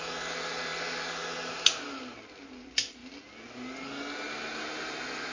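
A running 1000 W power inverter with a steady electric whir from its cooling fan. About one and a half seconds in there is a sharp click and the whir sinks in pitch; a second click follows about a second later, and the whir climbs back to its steady pitch.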